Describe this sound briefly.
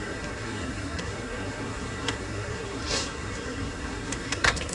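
Plastic wiring connectors being unplugged from the hybrid battery ECU of a 2007 Toyota Prius: scattered small clicks and knocks over a steady hum.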